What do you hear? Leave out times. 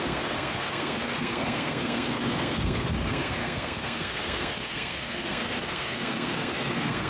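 Shelled corn pouring in a steady rush from the open rear gate of a grain trailer onto the steel grate of an unloading pit.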